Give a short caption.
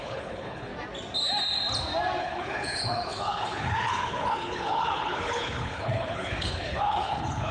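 Basketball bouncing on a hardwood gym floor during play.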